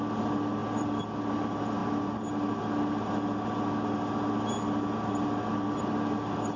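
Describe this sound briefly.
Farm tractor pulling a grain cart, its engine running steadily as heard from inside the cab.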